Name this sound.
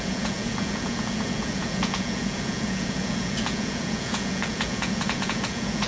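computer mouse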